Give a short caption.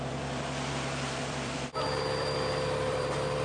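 Sea water churning and rushing past a moving fishing boat's hull over the boat's engine drone.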